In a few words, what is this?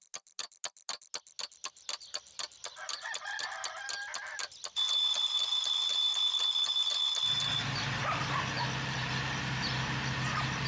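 alarm clock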